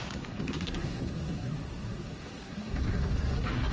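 Wind buffeting the microphone, with small water splashes and ticks around a kayak at sea; the wind rumble grows suddenly louder about three seconds in.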